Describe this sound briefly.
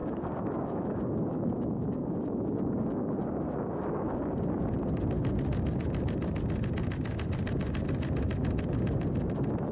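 Rushing noise with a dense, rapid clatter of fine clicks from a weather balloon payload's onboard camera microphone, as air buffets and rattles the payload in flight.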